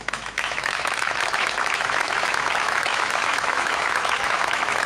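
Audience applauding: many hands clapping, swelling within the first half second and then going on steadily.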